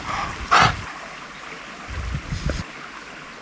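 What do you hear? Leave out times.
Wire-haired pointer truffle dog sniffing hard at a dig.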